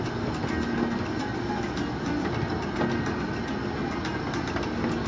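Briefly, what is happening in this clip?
Miniature park train rolling along its track: a steady rumble of the locomotive and cars with scattered clicks of the wheels on the rails, heard from an open passenger car.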